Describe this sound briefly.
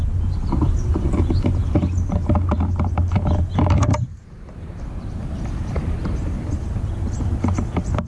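Low, gusting rumble of wind buffeting the microphone. Over it come small clicks and rustles of hands working stiff lamp wires and wire connectors.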